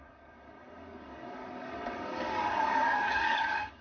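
A vehicle with a tyre squeal that grows steadily louder over the second half and cuts off sharply at the end.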